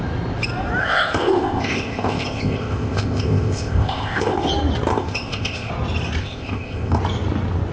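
Doubles tennis rally on a hard court: a string of sharp racket strikes and ball bounces, irregularly spaced, with a few short cries from the players between them.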